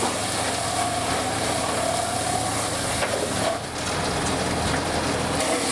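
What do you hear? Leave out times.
Montana Manufacturing 2"-6" dowel mill running, driving a log through its spiked feed rollers and spinning cutter heads as it rounds the wood into a dowel.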